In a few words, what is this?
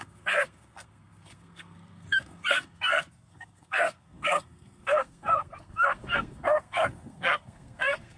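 dog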